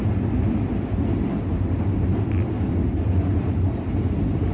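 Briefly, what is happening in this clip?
Shin-Keisei Line electric train running along the track, heard from inside the driver's cab as a steady low rumble.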